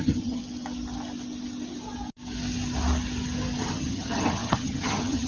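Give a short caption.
Paratha batter sizzling faintly in an aluminium frying pan over a gas burner, with a steady low hum underneath.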